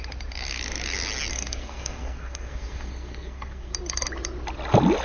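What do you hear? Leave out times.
Fixed-spool fishing reel ticking and ratcheting as a hooked carp is played on a bent feeder rod.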